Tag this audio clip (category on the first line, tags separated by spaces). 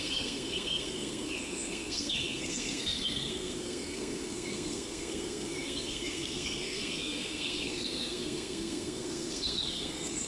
Soundscapes > Nature
weather-data modified-soundscape sound-installation nature data-to-sound soundscape Dendrophone raspberry-pi natural-soundscape artistic-intervention field-recording phenological-recording alice-holt-forest